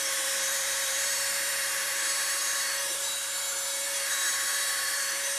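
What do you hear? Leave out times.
Electric heat gun running steadily, a constant airy hiss of blown air with a steady hum from its fan motor. It is heating a 32 mm plastic plumbing pipe to soften it for forming.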